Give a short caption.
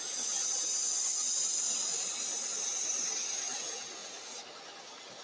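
Belt grinder running with a worn 120-grit ceramic belt.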